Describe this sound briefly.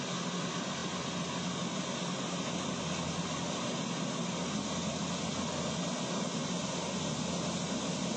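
Kubota DC70 crawler combine harvester's diesel engine running steadily under load while it cuts and threshes corn, growing slightly louder as the machine approaches.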